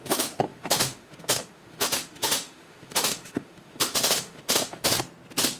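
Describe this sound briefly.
Hand ratchet wrench clicking as bolts on the rear differential housing are tightened.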